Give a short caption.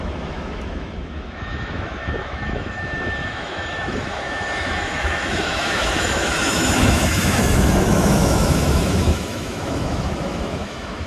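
Jet airliners (Boeing 737s and an Airbus A320) on final approach pass low overhead one after another, gear down. Their engine noise swells and fades in several waves.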